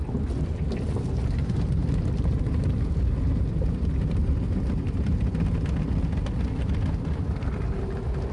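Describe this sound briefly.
Soft-cloth automatic car wash heard from inside the car: cloth strips and water sweep and pound over the body and glass.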